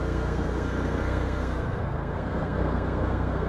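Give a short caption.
Small motorcycle engine running steadily on the move, mixed with wind and road noise; the engine note shifts a couple of times as the speed changes.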